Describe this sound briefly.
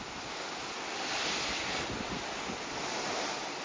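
Rough sea churning into white water along a cruise ship's side: a steady rush of breaking water that swells and eases in surges, with wind buffeting the microphone.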